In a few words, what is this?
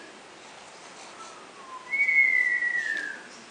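whistle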